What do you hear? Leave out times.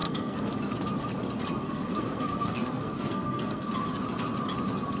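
Gale-force wind through a boat's rigging: a steady rush of wind with a high whistle that holds one pitch, wavering slightly, and many scattered sharp ticks.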